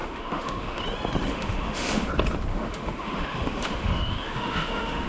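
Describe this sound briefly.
Wind buffeting the microphone over a steady rushing noise on the move, with a few sharp knocks.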